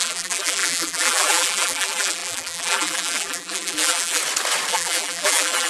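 Honeycomb-paper ball (Magnolia Doo-Bee-Pops paper) rustling and crinkling as it is turned in the hands and a thin cord is laid around it. The papery rustle is continuous, swelling and fading.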